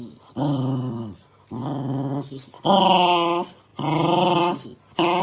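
Pembroke Welsh Corgi growling in a string of six short, loud grumbling growls, about one a second, some sliding down in pitch. It is protesting at being groomed with a slicker brush.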